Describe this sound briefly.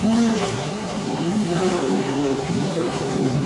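Race car engines revving, their pitch stepping up and down over a steady hiss.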